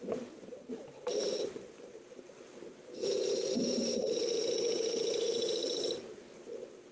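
Electric drive motors of a small wireless underwater ROV running, heard underwater: a short burst about a second in, then a steady, fine-grained buzzing whine for about three seconds that cuts off suddenly.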